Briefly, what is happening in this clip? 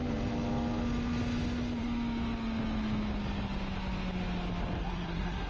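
BMW S1000RR sport bike's inline-four engine heard from on board over a steady rush of wind.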